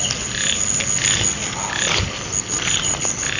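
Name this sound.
frog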